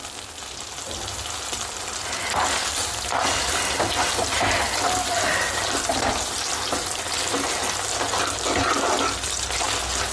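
A spatula stirring and scraping a thick, stiff banana toffee mixture in a pan on a gas stove, with irregular sharp knocks against the pan over a steady low hum. The mixture has cooked down until it pulls away from the sides of the pan, the stage at which the heat is turned off.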